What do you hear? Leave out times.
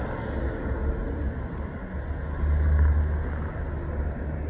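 City road traffic.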